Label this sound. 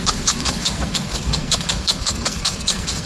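squirrel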